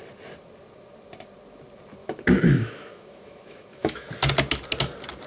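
Computer keyboard and mouse clicking in scattered taps, with a quick cluster of clicks in the second half, over a faint steady whoosh of the CPU cooler fan running under full load. About two and a half seconds in there is one brief, loud low sound that falls in pitch.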